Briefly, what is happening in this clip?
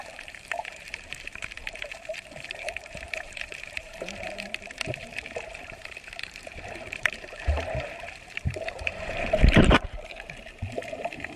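Underwater sound heard through an action camera's housing: a steady muffled water noise scattered with small clicks and crackles.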